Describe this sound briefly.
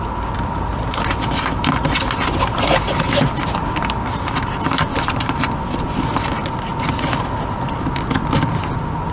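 Origami paper being folded and creased by hand: faint crinkling and rustling, with scattered sharp clicks and taps as fingers press the creases flat.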